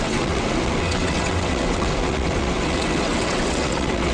Soundscapes > Nature
Ambisonics Field Recording converted to Binaural. Information about Microphone and Recording Location in the title.